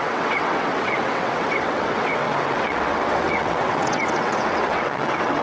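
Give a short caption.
Steady outdoor background noise with a low drone, likely distant traffic.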